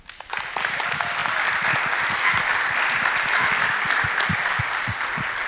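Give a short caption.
Audience applauding.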